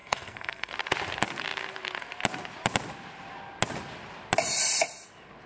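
Fireworks going off: a quick, irregular series of sharp bangs and crackles from bursting shells. About four seconds in, a loud hissing rush comes in and cuts off suddenly half a second later, after which the display goes quieter.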